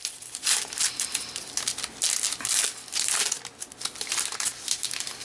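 Plastic wrapper of a 2012 Bowman baseball card rack pack crinkling as it is handled and opened by hand: a run of irregular crackles, densest about two to three seconds in.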